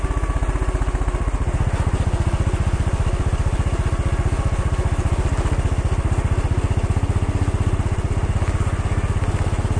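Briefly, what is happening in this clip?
Royal Enfield Bullet 500 EFI's single-cylinder engine running steadily while riding.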